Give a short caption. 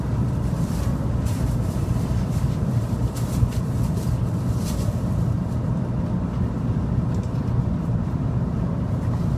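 Steady low hum inside a Shinkansen car standing at a station platform, with a few faint ticks.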